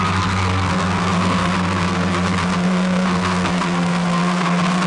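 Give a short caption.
Motors and propellers of a radio-controlled camera drone, heard from its own onboard camera.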